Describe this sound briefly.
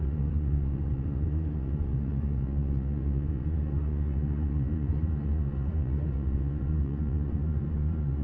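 Airbus A320's CFM56 turbofan engines heard from a cabin seat beside the wing.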